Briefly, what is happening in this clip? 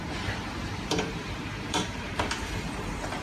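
Sharp metal clanks of a steel bowl and a spatula knocking against a metal wok as beetroot is tipped in and stirred into cabbage.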